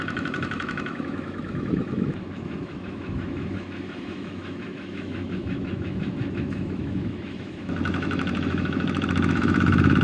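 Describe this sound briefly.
Kubota ZT155 power tiller's single-cylinder diesel engine running under load as it pulls a loaded rice trailer through sticky mud.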